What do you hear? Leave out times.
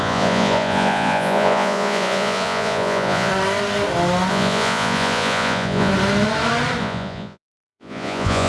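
Toyota Vios Challenge racecar's four-cylinder engine held at high revs, its pitch bouncing up and down, while the tyres spin and squeal in a smoky burnout.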